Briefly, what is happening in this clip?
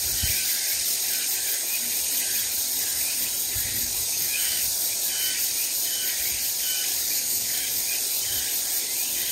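Late-summer insect chorus.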